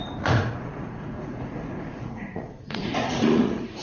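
Stannah lift car's platform button pressed with a short beep, then a sharp knock about half a second in and another click near three seconds in as the lift's doors start to close.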